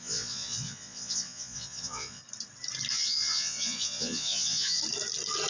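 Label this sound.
frying oil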